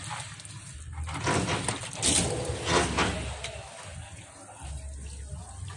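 Water draining out of a solar water heater tank, with irregular knocks and clatter as the pipe fittings and check valve at its outlet are handled.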